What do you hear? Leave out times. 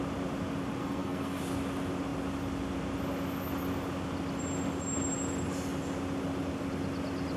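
Heavy lorry's diesel engine running steadily at low revs, an even low hum as the truck creeps along with its load.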